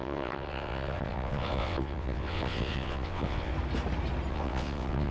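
Low steady rumble of a bus engine heard from inside the bus, with a few short sharp clicks and knocks scattered through.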